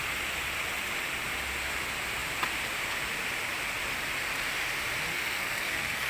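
Steady rush of flowing river water, with one brief click about two and a half seconds in.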